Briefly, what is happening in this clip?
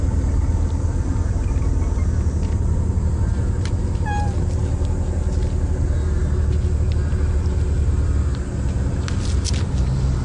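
Wind buffeting the microphone.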